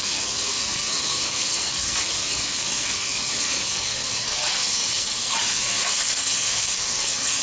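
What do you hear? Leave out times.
Diced chicken sizzling as it fries in hot oil in a nonstick pan.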